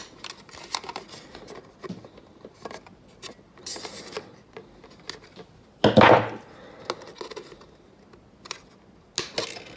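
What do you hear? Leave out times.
Heat gun blowing steadily with a hiss and faint hum, shrinking heat-shrink tubing over soldered wires.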